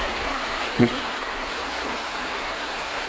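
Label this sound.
background noise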